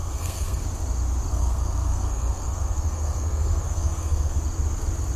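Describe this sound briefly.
Steady outdoor insect chorus, a continuous high-pitched trill with an evenly pulsing chirp just beneath it, over a low rumble.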